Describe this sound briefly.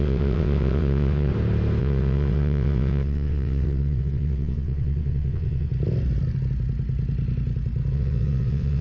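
BMW F900R parallel-twin engine running while riding.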